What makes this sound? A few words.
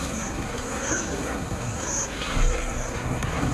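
insect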